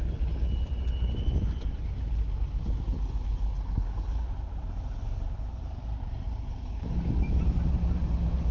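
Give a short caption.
Heavy earthmoving machine's diesel engine running steadily.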